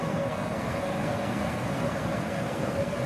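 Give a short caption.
Vy Rc-class electric locomotive standing at the platform with its equipment running: a steady hum with one constant mid-pitched tone.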